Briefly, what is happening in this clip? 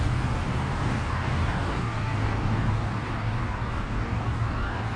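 Road traffic: cars passing on a street, a steady wash of tyre and engine noise.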